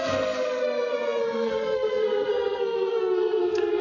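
Air-raid siren winding down, one long tone sliding slowly down in pitch.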